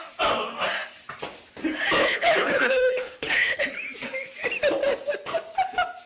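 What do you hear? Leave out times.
Loud, breathless laughter mixed with sharp coughing and sputtering from someone bent over a sink, choking on a mouthful that can't be swallowed.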